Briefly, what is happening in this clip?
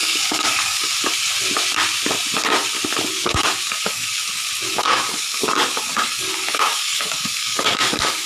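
Masala-marinated fish pieces shallow-frying in hot oil with raw rice grains in the pan: a steady sizzle with frequent sharp pops and crackles.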